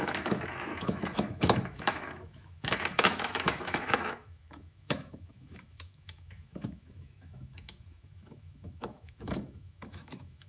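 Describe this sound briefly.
Clattering and clicking of a 1-inch PVC stand-up bar being fitted by hand into Bimini-top hardware on a kayak's track.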